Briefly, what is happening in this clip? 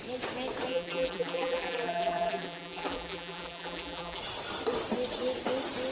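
Pad thai sizzling in a hot wok while a metal spatula stirs and scrapes it, with frequent small clacks of spatula on wok.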